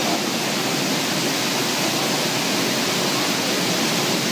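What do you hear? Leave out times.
Stainless-steel bubble washing machine for dates running: a steady rush of air-churned water and nozzle spray, with a faint steady whine beneath.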